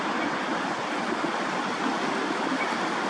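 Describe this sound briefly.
Steady wash of distant city road traffic, with no clear calls or tones.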